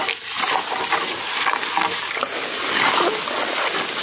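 Dense grass and leaves rustling and crackling as a bamboo pole is jabbed again and again into thick undergrowth, with irregular short snaps and scuffs.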